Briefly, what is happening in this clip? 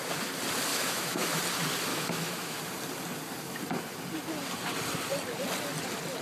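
Steady wash of wind and sea on an open boat at sea, with faint voices in the background and four sharp clicks or knocks spread through it.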